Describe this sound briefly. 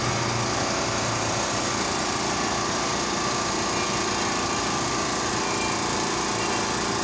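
A machine running steadily: a continuous drone with several steady tones that holds at the same level throughout.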